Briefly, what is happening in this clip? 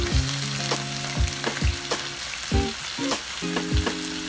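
Frog meat sizzling steadily as it fries in oil in a nonstick pan. It is stirred with a metal spoon that clicks and scrapes against the pan again and again.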